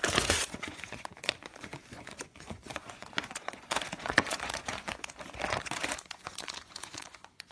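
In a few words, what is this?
paper wrapping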